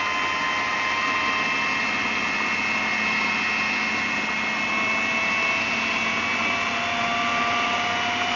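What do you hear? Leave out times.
Electric food processor motor running steadily with a whine as it purées cooked spinach and cream.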